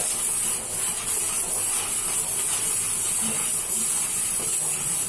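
Steel spoon stirring and scraping a steel pan of heating milk thickened with sago powder, over a steady hiss.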